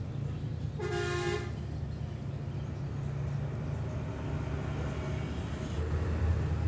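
A vehicle horn toots once, briefly, about half a second in, over a steady low rumble of passing traffic that swells near the end.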